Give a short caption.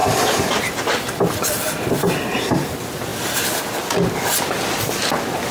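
Light, irregular clicks and knocks of a hollow punch and the steel lever of a small hand arbor press being handled and set up, with the punch resting on a rubber sheet over masonite.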